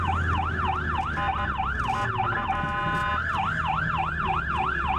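Ambulance siren in its fast yelp mode, sweeping up and down about three to four times a second, heard from inside the ambulance over the low rumble of its engine. Near the middle the sweeping stops for about half a second and gives way to a steady held tone, then the yelp resumes.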